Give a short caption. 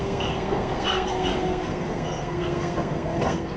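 Running sound inside a JR Kyushu 811 series motor car as the train slows: a motor whine falls steadily in pitch under the wheel and rail rumble. Scattered clicks come from the wheels passing rail joints.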